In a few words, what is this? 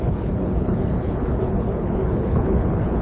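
city ambience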